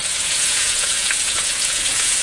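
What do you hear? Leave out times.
Chopped shallots, garlic and chilies sizzling and crackling in hot oil in a wok.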